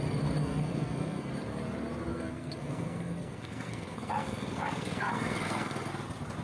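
Motorcycle engine running as it approaches and passes close by, a steady low hum. About four to five and a half seconds in come three short, sharp sounds.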